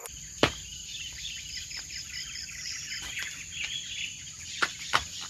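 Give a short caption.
Outdoor forest ambience: a steady high-pitched insect drone, with birds chirping and scattered knocks and clicks.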